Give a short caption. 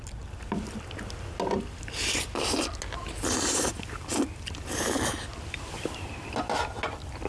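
People eating jjajang tteokbokki: chewing and slurping the sauced rice cakes, with chopsticks clicking against plates and the metal griddle. Short clicks throughout.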